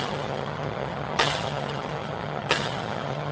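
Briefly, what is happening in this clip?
Machete chopping through brush and plant stems.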